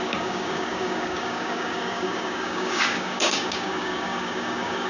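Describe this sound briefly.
Hardinge TFB toolroom lathe running with a steady motor hum.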